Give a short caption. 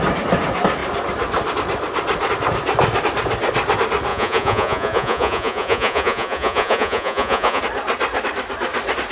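The Flying Scotsman, an LNER Gresley A3 three-cylinder Pacific steam locomotive, working its train past with rapid exhaust beats and the clatter of wheels and coaches.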